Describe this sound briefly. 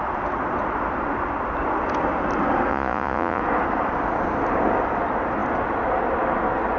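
Jet engines of a twin-engine widebody airliner on landing approach with its gear down, passing overhead.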